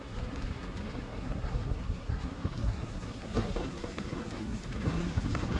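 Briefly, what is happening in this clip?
Mountain bike descending a dirt trail: wind buffeting the camera microphone over tyres rolling on gravel and dirt, with the bike rattling over bumps.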